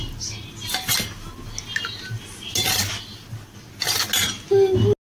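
Metal spoon clinking against a stainless steel bowl while stirring curd, with a few sharp clinks a second or two apart. The sound cuts off suddenly near the end.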